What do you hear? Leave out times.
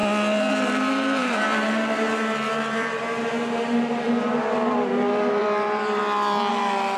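A pack of UTV race engines rising and falling in pitch as the side-by-sides accelerate and lift off the throttle around the dirt course, several engines overlapping.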